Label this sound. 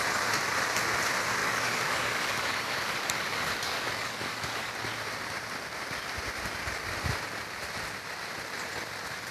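rain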